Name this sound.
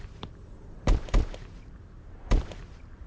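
impact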